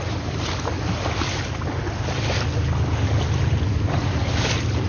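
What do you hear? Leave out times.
Wind buffeting the microphone over the rush of a shallow, rocky creek.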